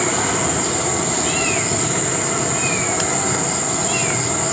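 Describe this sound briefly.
Outdoor tree-canopy ambience.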